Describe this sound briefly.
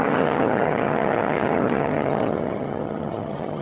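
Helicopter passing low overhead and flying off: the rotor and engine noise.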